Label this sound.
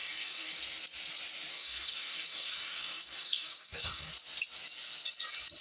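cooking oil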